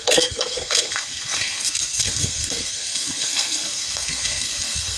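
A wooden stirring stick knocking and scraping in a metal cooking pot of greens, with a few sharp clinks in the first second, then an enamel plate being handled and set on the pot as a lid.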